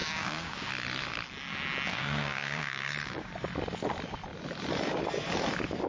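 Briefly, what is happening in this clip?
Motocross dirt bike engines revving on the practice track, their pitch rising and falling over and over with throttle and gear changes.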